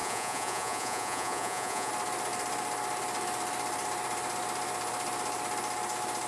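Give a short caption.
Home-movie film projector running: a steady, rapid mechanical clatter that never changes.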